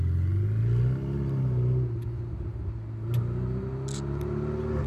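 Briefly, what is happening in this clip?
Ferrari 488's twin-turbo V8 accelerating hard, its pitch rising. After a cut, the engine idles steadily with a deep low note and is blipped several times in short revs.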